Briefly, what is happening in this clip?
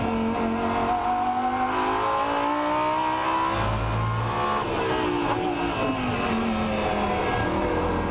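Lamborghini Huracán Super Trofeo's V10 engine at racing speed, heard from inside the cockpit: its pitch climbs through the gears and drops sharply under braking and downshifts, several times over.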